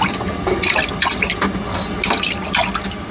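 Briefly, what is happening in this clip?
Water splashing and dripping in a boat's fish-holding tank, stirred by a live fish darting about, in many small irregular splashes.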